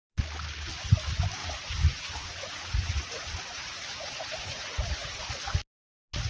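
Steady rushing hiss of flowing stream water, with scattered low thumps. The sound cuts out briefly just after the start and again near the end.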